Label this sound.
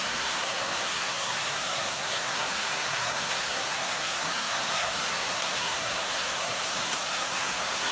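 stream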